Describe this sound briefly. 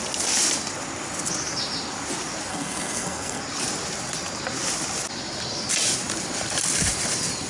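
Wood being chopped with a blade.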